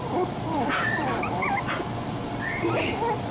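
Miniature schnauzer puppies whimpering and yipping: short, high-pitched cries, the loudest about half a second in and again about two and a half seconds in.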